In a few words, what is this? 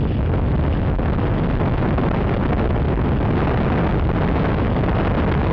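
quadcopter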